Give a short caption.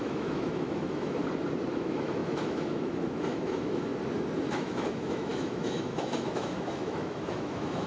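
R42 subway train pulling into an elevated station: a steady rumble of steel wheels on the track that eases as it slows.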